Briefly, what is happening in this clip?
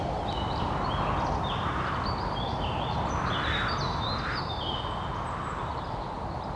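Outdoor ambience.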